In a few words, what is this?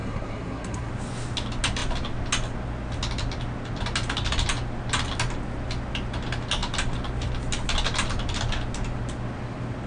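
keyboard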